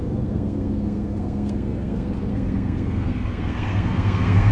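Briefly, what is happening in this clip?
A Class 66 diesel-electric locomotive's engine drones as it passes hauling a container freight train.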